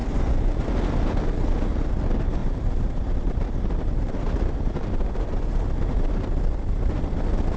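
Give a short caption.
Motorcycle riding: wind rushing on the microphone over the steady running of a Hero Xpulse 200 4V's single-cylinder engine, with no let-up.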